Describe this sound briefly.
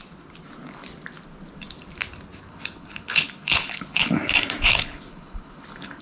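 Fillet knife crunching through a walleye's rib cage as the fillet is peeled off the bones, in a series of short, crisp crackles at irregular intervals.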